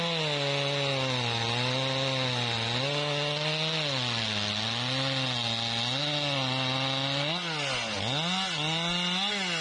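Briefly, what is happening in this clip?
Husqvarna 395 XP 94 cc two-stroke chainsaw running at full throttle, cutting through a trembesi (rain tree) log. The engine note sags and recovers again and again as the chain bites into the wood.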